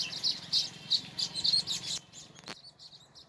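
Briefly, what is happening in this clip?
A colony of baya weavers chattering: a dense, continuous chorus of fast, overlapping high chirps.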